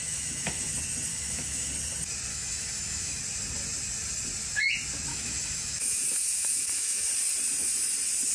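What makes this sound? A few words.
bird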